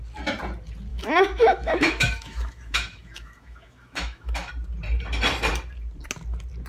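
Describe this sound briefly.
Boys chewing and smacking with mouths full of food.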